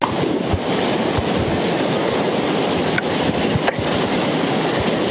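Loud, steady rushing of a muddy flash flood surging across open ground, with two sharp clicks a little after three and four seconds in.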